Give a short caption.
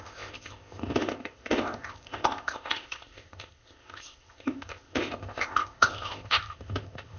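Close-miked biting and crunching of a hard, chalky clay block, with sharp crackly snaps and chewing throughout.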